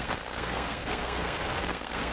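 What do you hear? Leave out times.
UMX Radian RC plane's electric motor and spinning propeller in flight, heard from on board together with the rush of wind: a steady, loud noise with a low hum underneath.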